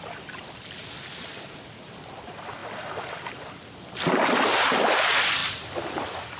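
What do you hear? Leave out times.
Small ocean waves breaking and washing up a sandy beach.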